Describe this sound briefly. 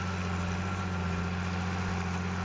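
John Deere 8000-series tractor's six-cylinder diesel engine running steadily under load while pulling a semi-mounted plough, with a deep, even hum and a faint steady whine.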